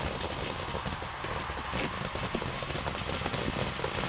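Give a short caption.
Ground fountain firework spraying sparks with a loud, steady rushing hiss and dense crackle.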